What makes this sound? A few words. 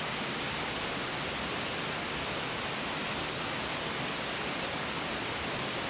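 waterfall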